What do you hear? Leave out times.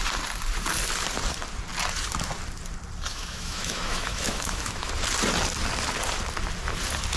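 Footsteps through tall dry grass and weeds: an irregular run of swishing, crunching and crackling stems underfoot.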